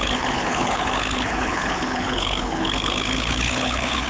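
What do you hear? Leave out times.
Wheeled tractor-loader's engine running under load, with pitch rising and falling as it works its front bucket through snow.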